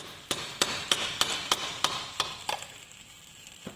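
Hammer blows on steel, about three a second for nearly three seconds, then one lighter knock, over a steady hiss: driving at a corroded, seized woodruff key on an outboard driveshaft.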